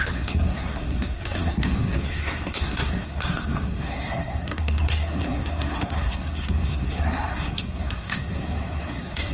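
Scattered small clicks and ticks of a screwdriver working the screw terminals of a 12 V 5 A switching power supply while the metal-cased unit is handled, over a low steady hum.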